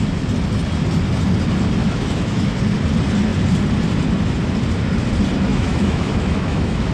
Rijeka, Croatia, Railway Station, Composition - Cargo train